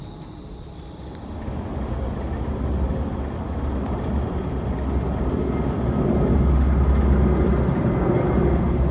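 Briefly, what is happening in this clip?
Jet airliner passing overhead: its engines make a rumbling roar that builds steadily in loudness, with a faint whine slowly falling in pitch.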